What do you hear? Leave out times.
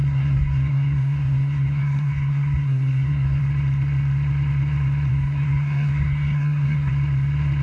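Junior dragster's single-cylinder engine idling steadily, heard close up from the car.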